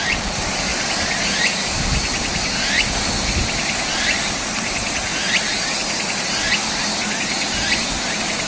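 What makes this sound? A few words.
insects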